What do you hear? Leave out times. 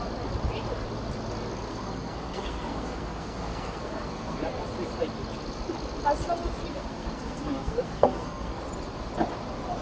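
Padel ball struck by solid paddles during a rally.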